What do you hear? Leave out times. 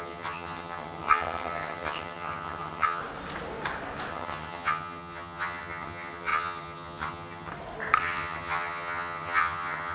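Table tennis ball played back and forth with sandpaper-faced bats in a long rally.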